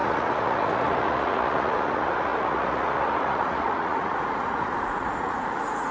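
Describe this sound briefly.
City street traffic noise: a steady, dense wash of vehicles on the road.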